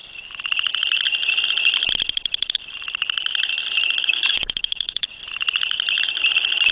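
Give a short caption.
Southern chorus frog (Pseudacris nigrita) male calling.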